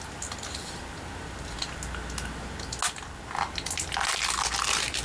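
A small plastic toy pet-carrier blind box being opened: one sharp plastic click about two and a half seconds in, then crinkling and rustling of plastic packaging.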